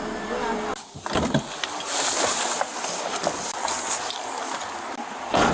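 Handling noise on a body-worn camera: clothing rustling over the microphone and a few knocks, with a short heavy thump near the end.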